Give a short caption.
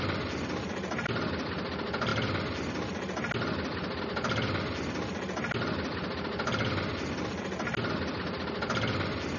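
Tractor engine sound.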